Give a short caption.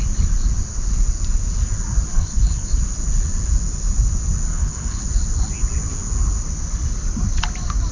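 Steady high-pitched chorus of insects, with scattered faint ticks and clicks and a few low knocks.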